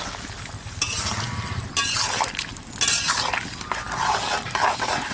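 Metal spatula stirring and scraping through curry in an aluminium kadai, clinking against the pan a few times, with the curry bubbling.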